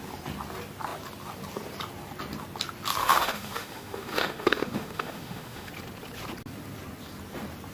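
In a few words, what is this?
eating crunchy food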